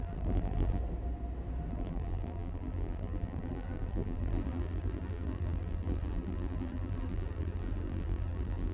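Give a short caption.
Alishan Forest Railway train running along the line.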